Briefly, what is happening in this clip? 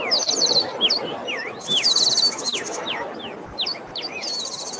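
Birds chirping in many quick notes that slide downward.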